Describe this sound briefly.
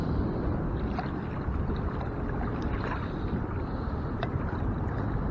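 Shallow saltwater sloshing and lapping around a wading angler's legs, over a steady low rumble, with a few faint ticks of small splashes.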